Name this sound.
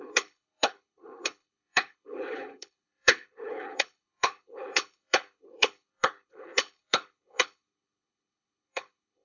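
magnetic balls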